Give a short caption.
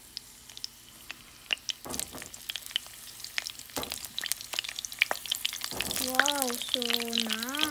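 Cauliflower florets frying in hot oil in a pan.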